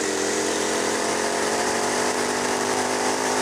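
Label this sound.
motorcycle engine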